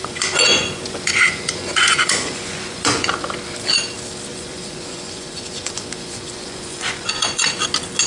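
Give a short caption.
Steel gib strip being handled and slid into the dovetail ways of a Clausing horizontal milling machine's table: light metal-on-metal clinks, taps and short scrapes.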